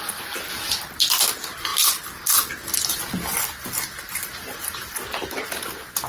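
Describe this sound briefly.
People biting and chewing crunchy food close to the microphone: several sharp, separate crunches with softer chewing between them.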